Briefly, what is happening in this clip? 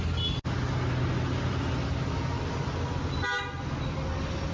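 A steady low mechanical hum.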